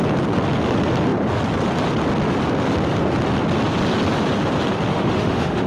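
Steady, loud rush of wind buffeting the microphone on a moving motorcycle.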